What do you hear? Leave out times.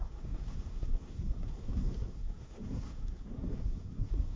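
Wind buffeting the microphone over the steady rumble and rattle of an electric mountain bike riding fast down a rough dirt trail, with a few sharper knocks.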